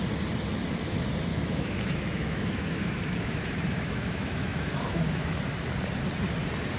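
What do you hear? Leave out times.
Steady low rumble with a faint hum, like a distant engine, with a few faint clicks.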